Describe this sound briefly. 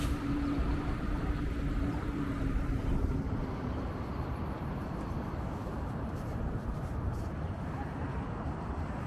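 City street traffic.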